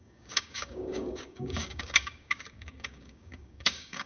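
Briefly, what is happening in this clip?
Small plastic LEGO pieces and minifigures clicking and clattering as they are handled and set onto a baseplate.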